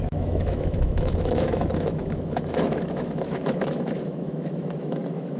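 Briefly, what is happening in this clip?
A steady sizzle and hiss from an omelette cooking on a propane-fired Blackstone flat-top griddle.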